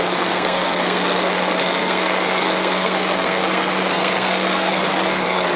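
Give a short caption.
Formula Ford 1600 single-seater's four-cylinder engine heard from onboard: a steady high note at full throttle.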